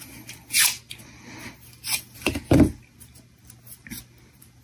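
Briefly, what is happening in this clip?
Crepe paper leaf being curled with a curling tool: irregular short scraping strokes and paper rustles.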